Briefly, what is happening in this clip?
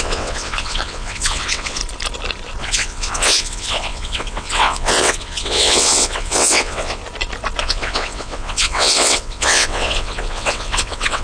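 Close-miked eating of spicy sauce-glazed pig trotters: irregular bites, wet smacks and chewing.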